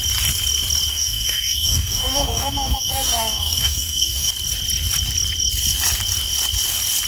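Insects trilling on one steady high pitch without a break, over a continuous low rumble. A faint voice is heard briefly about two to three and a half seconds in.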